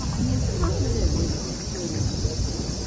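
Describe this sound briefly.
Steady, high-pitched drone of cicadas in the trees, with footsteps on a paved path as the low thumps underneath and a few faint distant voices.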